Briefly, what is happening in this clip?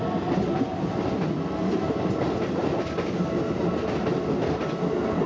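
Hokuso Railway 9800-series electric train passing close by over a level crossing, its wheels clacking over the rail joints and crossing, with the crossing's warning bell ringing steadily underneath.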